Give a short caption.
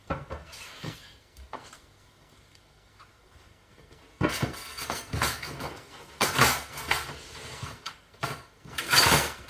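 Metal pots, pans and lids clattering and knocking as they are rummaged through in a kitchen cupboard, in repeated bursts with pauses between them. A few brief metallic rings come from the lids and pots striking each other.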